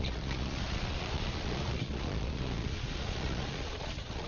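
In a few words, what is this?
snowboard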